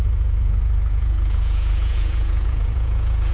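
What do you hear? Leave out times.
Truck engine running steadily, a low even rumble, as from the crane truck that carries the work basket.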